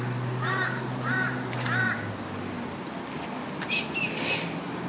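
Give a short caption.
A crow cawing.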